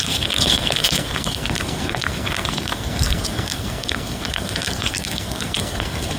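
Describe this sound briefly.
A dog chewing Korean melon rind.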